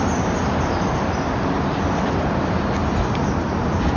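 Steady outdoor city background hum with a low rumble, with no distinct sounds standing out.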